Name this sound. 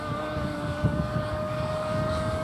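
model aircraft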